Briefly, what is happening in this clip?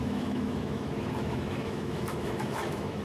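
A steady low mechanical hum with several fixed pitches.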